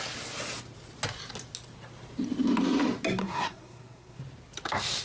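Scissors cutting through paper, then paper scraps and sheets rubbed and slid about on a wooden desk, loudest about two and a half seconds in.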